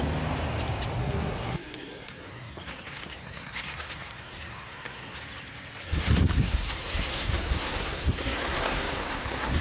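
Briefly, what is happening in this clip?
Liquid poured from a bucket into a fence post hole around a wooden post, sloshing as it fills the hole, among scattered knocks and clicks of work.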